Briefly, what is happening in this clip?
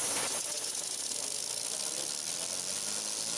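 Small pneumatic motor with an aluminium flywheel, driven by compressed air from a blow gun.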